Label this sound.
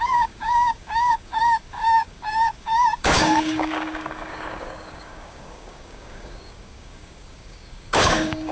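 predator call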